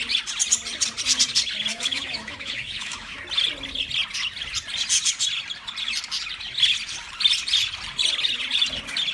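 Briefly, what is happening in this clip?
A flock of budgerigars chattering continuously: a dense, overlapping mix of chirps, squawks and warbling calls.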